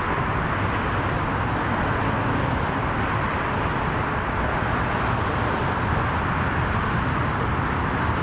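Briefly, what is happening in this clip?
Steady airport noise, an even roar that holds the same level throughout, with no distinct touchdown or reverse-thrust sound standing out.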